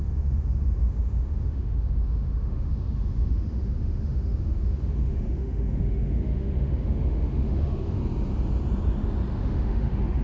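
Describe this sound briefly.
Sado Kisen ferry's diesel engines rumbling steadily, mixed with wind buffeting the microphone on the open deck.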